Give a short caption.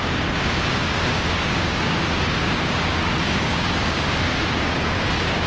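Piper Arrow single-engine light aircraft in flight: a steady engine and propeller drone under a heavy rush of airflow noise.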